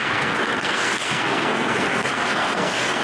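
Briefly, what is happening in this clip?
Ice hockey skates scraping and carving on rink ice.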